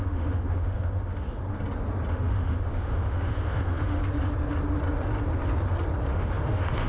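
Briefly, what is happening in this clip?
Steady low rumble of wind buffeting the microphone and fat knobby tyres rolling over the trail, riding a WALLKE X3 Pro fat-tyre electric bike.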